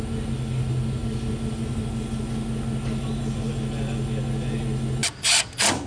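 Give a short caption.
Pickup truck engines running steadily in two shots.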